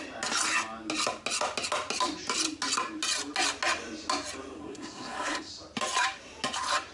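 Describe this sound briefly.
Spoon scraping mashed potatoes out of a stainless steel pot, with many irregular scrapes and clinks against the metal as each scoop is dropped onto the pie.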